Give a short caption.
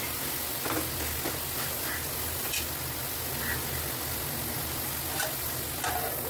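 Steel spoon stirring a thick curry in a steel pan, with irregular clinks and scrapes against the metal over a low sizzle.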